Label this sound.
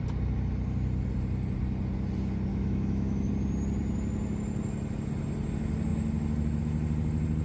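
truck engine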